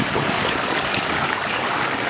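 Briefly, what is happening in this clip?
Water from a pool's waterfall wall pouring down the tiles and splashing into the pool: a steady, even splashing of falling water.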